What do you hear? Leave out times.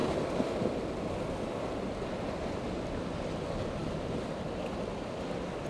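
Rough inlet surf churning and breaking, with wind buffeting the microphone.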